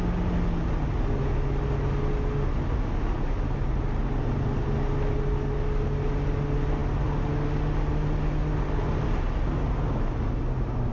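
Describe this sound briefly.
Mazda MX-5 RF's four-cylinder engine through a Cobalt aftermarket exhaust, running at steady revs while driving, over road noise.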